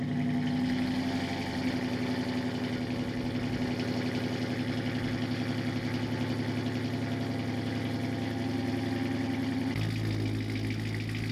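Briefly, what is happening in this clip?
2014 Dodge Challenger R/T's 5.7-litre HEMI V8 starting up and idling steadily through a new Karnage Performance full exhaust.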